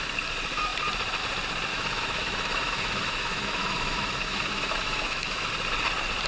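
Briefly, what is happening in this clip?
Motorcycle running steadily under way, with a constant rush of wind and road noise.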